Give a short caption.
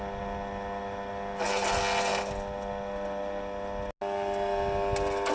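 Forest Master FM4DDE electric wood chipper's 2800-watt motor running with a steady whine. Several stretches of crunching come over it as leafy branches are chipped by the drum.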